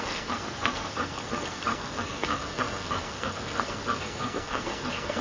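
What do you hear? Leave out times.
Day-old newborn puppies squeaking and whimpering in short, high little cries, scattered irregularly throughout, while they nurse from their mother.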